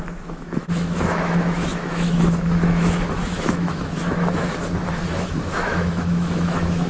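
Toboggan sliding fast over packed snow: a steady rushing scrape with a low drone from about half a second in, and wind on the microphone.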